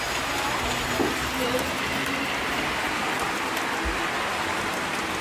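Model railway train, an electric locomotive hauling passenger coaches, rolling along the track with a steady rushing hiss and a few light clicks.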